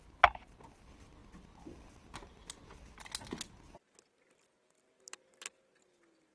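Sharp clicks and snaps of a hand-held self-adjusting wire stripper closing on and cutting wire insulation, among small handling noises of the wires and tool; the loudest snap comes about half a second in. The background hiss cuts out suddenly a little past halfway, leaving a few faint clicks.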